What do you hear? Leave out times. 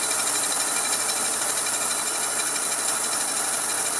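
Kearney & Trecker horizontal milling machine running, its arbor-mounted slitting saw feeding through a cast water neck under mist coolant, a steady machine drone with several fixed tones.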